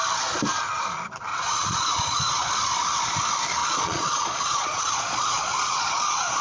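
Battery-driven electric motors and gearing of homemade model tractors straining in a tug-of-war pull: a steady high whine whose pitch wavers up and down, with a sharp click about half a second in.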